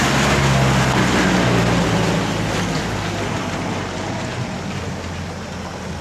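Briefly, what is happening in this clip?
A road vehicle passing close by.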